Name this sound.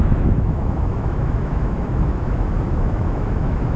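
wind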